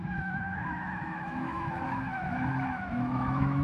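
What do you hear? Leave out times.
Stock car engines racing round an oval track, their pitch falling and rising as the cars ease off and accelerate.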